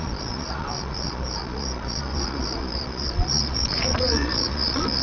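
Cricket chirping: a steady, evenly pulsed high chirp, about three or four chirps a second. A single low thump comes a little past halfway.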